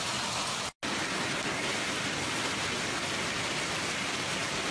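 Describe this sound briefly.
Heavy hailstorm: hail and rain pelting down on pavement and rooftops in a dense, steady hiss.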